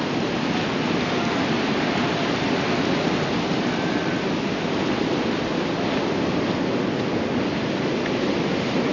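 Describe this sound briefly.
Steady rushing wash of sea surf, holding at an even level without distinct surges.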